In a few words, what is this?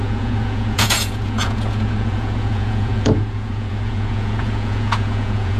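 motor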